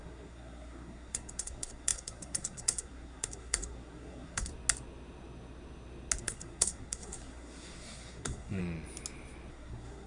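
Typing on a computer keyboard: irregular runs of quiet key clicks over a steady low hum.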